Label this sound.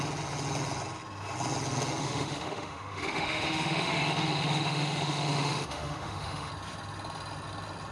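wood lathe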